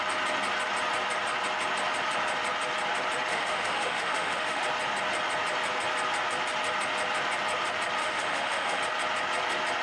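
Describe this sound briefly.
Milling machine spindle running a flycutter counterclockwise at about 355 rpm, the carbide tool skimming a cut across a steel plate.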